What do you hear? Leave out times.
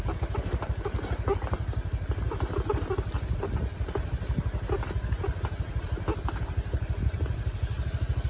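A vehicle engine running steadily at low revs, with scattered light rattles and knocks.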